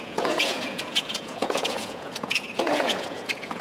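Tennis ball struck back and forth by racquets in a baseline rally on a hard court: four sharp hits, a little over a second apart.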